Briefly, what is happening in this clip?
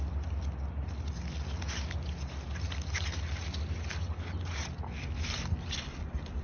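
Leaves and stems rustling and crackling close to the microphone as a hand brushes through the plants. It comes as a run of short, crisp crackles over a steady low rumble.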